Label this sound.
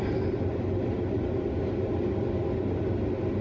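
background noise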